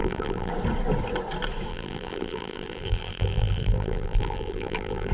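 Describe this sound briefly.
Underwater sound through a camera housing: a steady motor hum from Seacraft DPV scooters, with faint high whines coming and going and a few scattered clicks.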